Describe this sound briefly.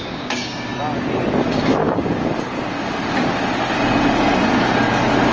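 Diesel multiple unit passenger train rolling slowly past at close range.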